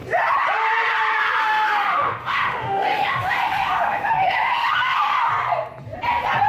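A person screaming in fright. One long held scream starts under half a second in, followed by a run of shorter shrieks rising and falling in pitch, with a fresh scream near the end.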